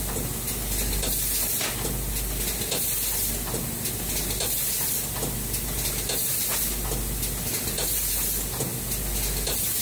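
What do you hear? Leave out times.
Automatic rotary zipper-pouch packing machine running over a low steady hum.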